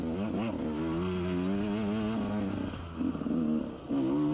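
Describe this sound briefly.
2018 KTM 150 XC-W two-stroke single-cylinder dirt bike engine under riding load, revving up and down over and over as the throttle is worked on and off, with short drops between the bursts.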